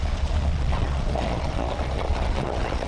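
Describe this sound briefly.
Vehicle driving over a rough gravel track.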